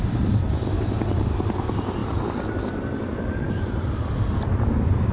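Firefighting helicopter flying, its rotor and engine running steadily, with a faint whine that rises and falls in pitch.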